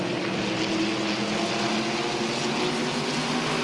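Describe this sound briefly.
Several IMCA Modified stock cars' V8 engines running together at race speed, overlapping, their pitch rising and falling as the cars accelerate and lift off.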